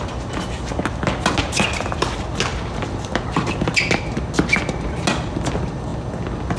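Tennis rally on a hard court: rackets hitting the ball and the ball bouncing, as a string of sharp pops at irregular intervals. Players' shoes patter and give a few short squeaks on the court surface.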